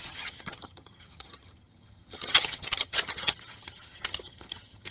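Glossy catalogue pages being handled and turned by hand: a run of paper rustles and crackles, loudest in a cluster between about two and three and a half seconds in.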